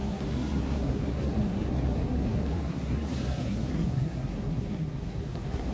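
Steady low rumble of wind on the microphone over wet city-street ambience, with a brief hiss a little over two and a half seconds in.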